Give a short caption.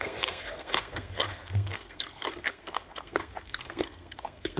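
Close-miked crunching and chewing of raw vegetables, many crisp crunches in quick succession.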